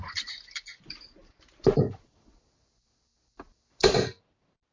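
Darts striking a dartboard: two short, sharp knocks about two seconds apart, with faint clicks before and between them.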